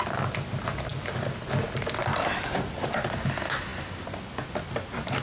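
Craft knife scoring and cutting along the perforated line of a toy's cardboard-and-plastic blister pack, making faint, irregular small clicks and scratches, with a sharper click about three and a half seconds in.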